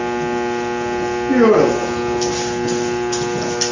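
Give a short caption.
Steady electrical hum.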